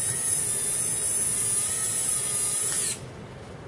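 RC4WD Warn 9.5 scale winch's small electric motor and gears running as it reels in its line. It cuts off suddenly about three seconds in, as the hook reaches the fairlead.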